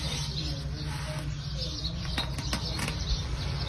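Birds chirping in the background over a steady low hum, with a few short soft taps as hands press and smooth an adhesive stencil transfer onto a metal milk can, about two and a half to three seconds in.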